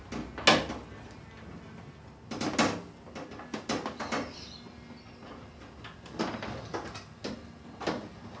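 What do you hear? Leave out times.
Irregular clicks, knocks and scrapes of hand tools and metal parts being handled inside a washing machine, as a spring is drawn back into place with a wire and screwdriver. The clicks come at uneven intervals.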